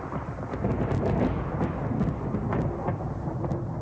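Thunder rumbling over falling rain, with sharp crackles through the middle of it.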